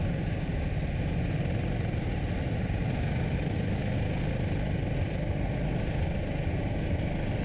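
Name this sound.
go-kart engine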